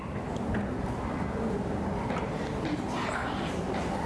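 Indistinct murmur of several children's voices in a classroom, with no one speaking clearly.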